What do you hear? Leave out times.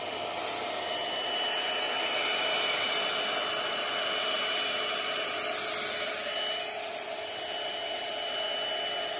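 Hair dryer blowing steadily: an even rush of air with a thin high motor whine over it, swelling and easing slightly in level.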